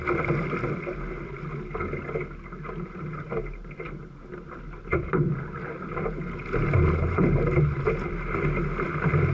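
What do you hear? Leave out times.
Water rushing and slapping along the hull of a one-person outrigger canoe moving through wind chop, rising and falling irregularly, with a few sharp knocks and splashes and bouts of low wind rumble on the microphone.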